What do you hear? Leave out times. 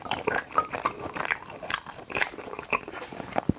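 Close-miked chewing of Kororo gummy candies: a dense, continuous run of short mouth clicks and smacks.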